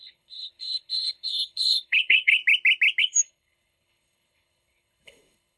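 Nightingale singing one phrase: about six loud repeated notes, then a quicker run of about eight sharp falling notes, stopping about three and a half seconds in. A soft click near the end.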